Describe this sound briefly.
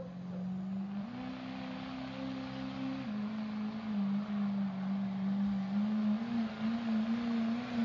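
Diesel pickup truck pulling a sled at full throttle.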